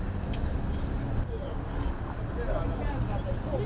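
Steady low rumble of city street noise with several people talking faintly in the background, and a couple of sharp clicks.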